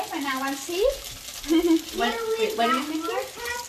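Bánh xèo batter frying in a pan on a gas stove, a steady sizzle, with voices talking over it.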